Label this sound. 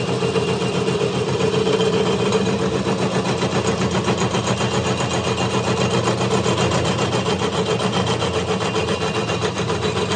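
lathe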